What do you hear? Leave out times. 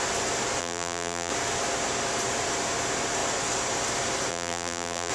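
Steady room noise.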